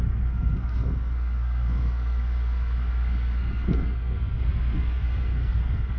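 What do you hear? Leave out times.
Helicopter turbine engine and rotor running steadily: a continuous heavy low drone with steady whining tones above it, and a few brief uneven swells of noise.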